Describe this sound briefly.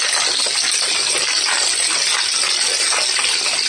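Chicken wings frying in hot oil in a pan: a steady sizzle with many small pops and crackles scattered through it.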